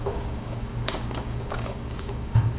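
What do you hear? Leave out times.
A sheet of paper being handled and folded, with a few short crinkles and taps against a steady low hum.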